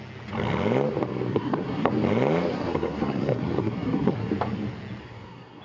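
1998 Chevy Blazer's straight-piped 4.3-litre V6 idling, then revved twice about half a second in, its pitch climbing and falling each time, before dying back to a steady idle near the end.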